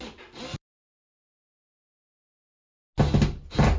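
Ryobi ONE+ cordless drill driving screws through a plastic bracket into wall plugs. It runs briefly near the start, falls dead silent for about two seconds, then gives two short loud bursts near the end.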